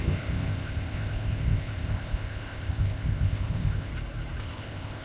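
Steady low rumble with a faint steady hum over it.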